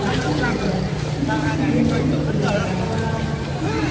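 Several people talking in the background over the steady low hum of a vehicle engine running.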